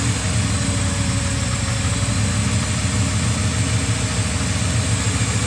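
Turbocharged LS V8 engine idling steadily with an even low pulse and a steady hiss over it.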